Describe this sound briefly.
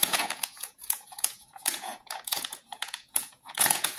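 Plastic candy wrappers crinkling and crackling in irregular bursts as a small wrapped milk soft candy is unwrapped and its pouch handled.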